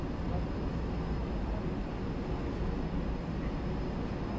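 Cabin noise inside a city bus under way: a steady low rumble of engine and road noise, with a faint steady high tone above it.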